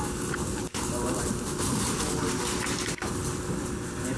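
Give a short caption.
Horses' hoofbeats on the soft sand footing of an indoor riding arena as several horses move around the ring, with faint voices and a steady low hum.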